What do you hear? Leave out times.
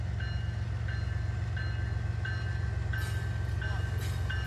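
BNSF diesel freight locomotives sounding their air horn for a grade crossing: a long blast, two short ones.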